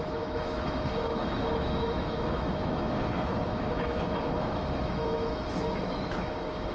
Spielfeld, Strass, Steiermark
austrian slovenian border, 10min stop, staff changes, holding mic out of the window.